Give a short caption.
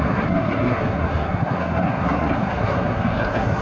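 Long Island Rail Road M7 electric commuter trains passing at a distance: a steady rumble of wheels on the rails.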